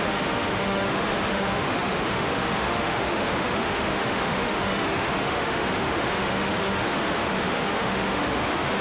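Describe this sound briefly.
Loud, steady rush of wind and propeller noise heard from on board an E-flite Leader RC plane in flight.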